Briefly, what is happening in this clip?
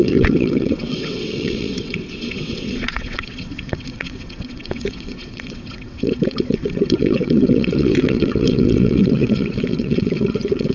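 Scuba diver breathing through a regulator underwater.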